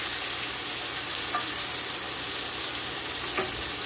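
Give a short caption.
Sliced leeks and onion frying in a stainless steel sauté pan with a steady sizzle, stirred with a utensil that clicks against the pan a few times.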